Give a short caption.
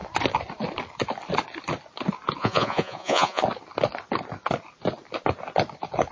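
Clip-clop of several horses' hooves walking on a stony dirt track: a dense, uneven run of hoof knocks.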